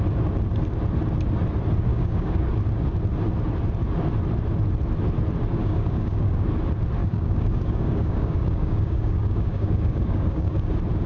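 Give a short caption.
Steady engine and tyre noise of a car cruising at highway speed, heard from inside the cabin.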